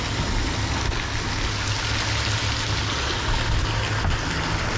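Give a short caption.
Water sloshing and trickling.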